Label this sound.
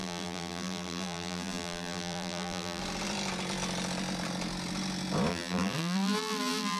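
chainsaw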